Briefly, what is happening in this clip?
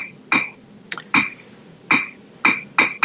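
Key taps on a large interactive touchscreen's on-screen keyboard, sharp clicks with a short bright ring, about thirty in all. They come in two quick runs of typing with a pause between.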